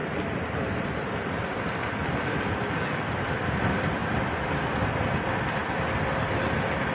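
Muddy river in flood rushing past, a loud, steady wash of water noise.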